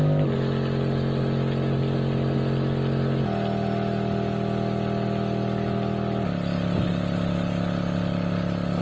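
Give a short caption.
Kinetic subwoofer driven by an IRS2092S class D amplifier, playing a stepped low-frequency test tone.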